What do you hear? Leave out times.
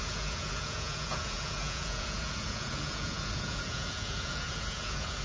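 Loud air conditioning in a Scania OmniExpress coach, blowing with a steady hiss over a low rumble from the bus.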